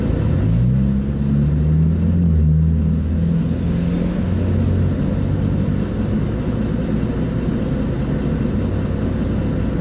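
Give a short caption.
LiAZ-5292.22 city bus's diesel engine idling with a steady low rumble while the bus stands still, heard from inside the passenger cabin.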